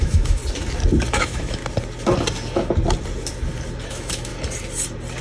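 Thin cardboard trading cards being handled and flipped through in the hand, a scatter of light slides and taps as cards are moved across one another, the clearest a couple of seconds in, over a faint low hum.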